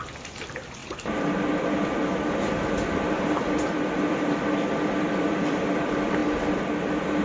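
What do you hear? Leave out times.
Eggs being cracked on the rim of a ceramic bowl.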